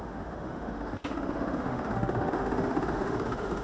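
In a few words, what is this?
truck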